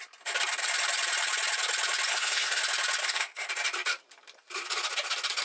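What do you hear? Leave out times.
Handsaw cutting by hand through a softwood 2x4.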